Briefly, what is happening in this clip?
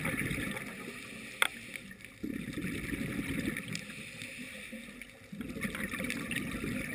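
Scuba diver breathing through a regulator underwater.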